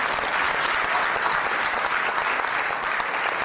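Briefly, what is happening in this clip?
Loud, steady applause from an audience, with the panelists clapping along.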